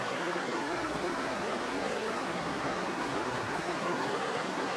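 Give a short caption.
River water rushing in a steady, unbroken flow.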